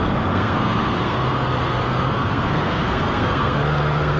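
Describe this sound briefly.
Racing ATV engine held at steady high revs under a loud rushing hiss, holding one pitch with no rises or shifts.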